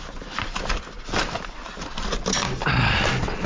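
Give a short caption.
Heavy plastic wrapping crinkling and rustling as it is pulled and bunched up by hand. Scattered clicks and light knocks come first.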